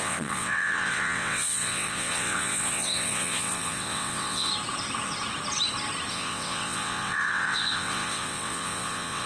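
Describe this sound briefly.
Outdoor birdsong.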